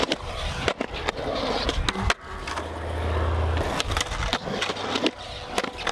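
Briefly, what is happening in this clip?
Skateboard wheels rolling on concrete with a low rumble, broken by several sharp clacks of the board popping and landing.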